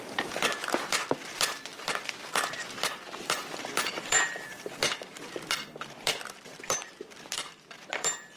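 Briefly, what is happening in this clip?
Sledgehammers striking a red-hot knife blade on an anvil in traditional Japanese hand forging, two strikers taking turns.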